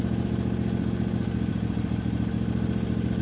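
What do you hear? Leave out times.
Briggs & Stratton overhead-valve twin-cylinder engine idling steadily. Its head gasket is taken to be blown: one cylinder is weak on compression and exhaust is pushed into the crankcase as heavy blow-by.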